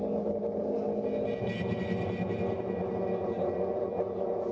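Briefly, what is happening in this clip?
Live rock duo playing a loud, droning instrumental passage with drums.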